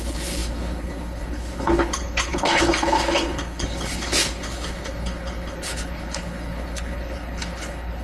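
A steel rule clinking and clattering with a brief metallic ring as it is set down on the lathe's cast-iron tool rest, followed by a few light clicks of handling. A low steady hum runs underneath.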